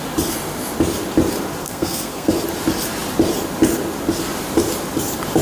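Marker pen drawing short strokes on a whiteboard, one brief scrape with each stroke, about two a second.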